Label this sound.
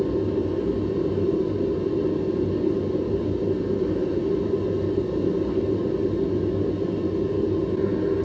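propane burner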